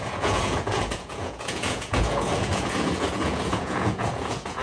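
Inflated latex balloons rubbing and squeaking against each other and against hands as a modelling balloon is worked through a donut balloon, in an irregular run of squeaks and rustles with a sharper bump about two seconds in.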